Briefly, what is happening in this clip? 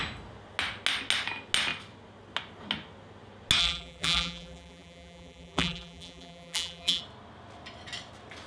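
Hand hammer striking hot steel on an anvil while the eye of a pickaxe head is forged, each blow with a short, high metallic ring. A few scattered blows come first.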